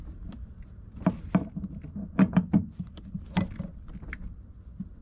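Irregular sharp clicks and knocks of metal parts as a new AC expansion valve is pushed into place against the evaporator and its line fittings, with several in quick succession a little past halfway.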